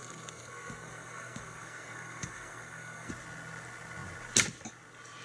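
Braided fishing line under load against a spring scale, with a few light handling ticks, then snapping with one sharp crack about three-quarters of the way through. The line breaks at about 10 kg.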